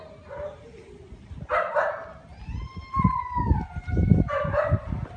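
Young dog vocalizing: a short bark about one and a half seconds in, then a long whine that rises and falls, and a shorter whine near the end.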